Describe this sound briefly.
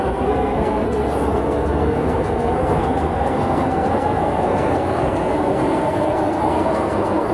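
Bangalore metro train running past along a station platform: a loud, steady rushing rumble of the cars on the track, with a faint held whine.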